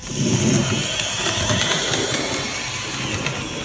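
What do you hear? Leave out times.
Model railway locomotive running along the track: the small electric motor's hum and the wheels rattling over the rails.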